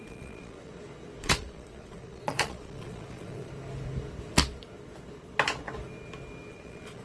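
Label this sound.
desoldering tools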